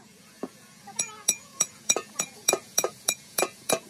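Steel rod striking inside a metal cylinder as moulding sand is packed into it: a steady run of sharp, ringing metal clinks, about three a second.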